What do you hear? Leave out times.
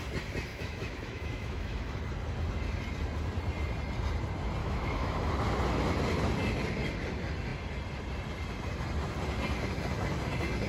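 Freight train of open-top gondola wagons rolling past at close range: a steady rumble with the clatter of steel wheels on the rails.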